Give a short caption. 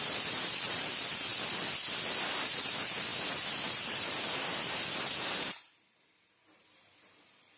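Stovetop pressure cooker whistling: steam hisses out loudly and steadily past the weight on the lid as the cooker reaches pressure.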